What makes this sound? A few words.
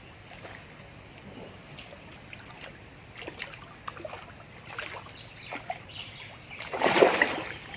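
fish splash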